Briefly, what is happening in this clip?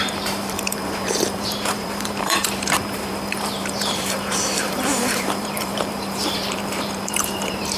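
Close-miked eating sounds.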